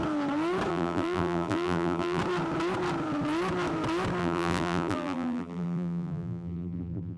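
MK4 Toyota Supra's turbocharged 2JZ inline-six revved up from idle and held high, the revs bobbing up and down repeatedly with sharp crackles. About four and a half seconds in it is let go and falls smoothly back to idle.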